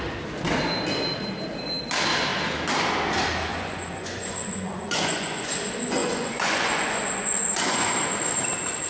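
Badminton rackets striking shuttlecocks in a drill of attacking shots: about seven sharp hits at irregular intervals, each followed by a short echo off the hall's walls.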